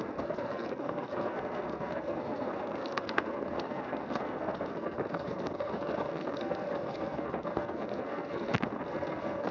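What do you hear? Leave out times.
A vehicle engine running steadily at constant speed.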